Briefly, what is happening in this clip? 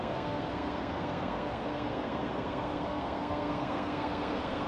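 Jet aircraft engines running steadily: a constant rush with a fixed hum over it.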